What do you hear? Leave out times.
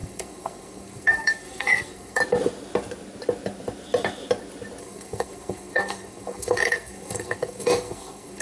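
Metal spoon stirring sourdough starter in a glass jar, clinking against the glass at irregular intervals.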